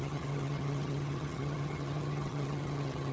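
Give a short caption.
Helicopter engine and rotor heard from inside the cabin, a loud steady hum with a strong low drone, running unchanged as the helicopter climbs after take-off.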